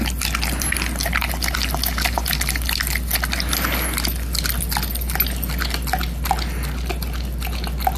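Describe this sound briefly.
Young boxer licking and smacking sticky peanut butter off a paper plate: a continuous run of quick, wet tongue-and-lip clicks.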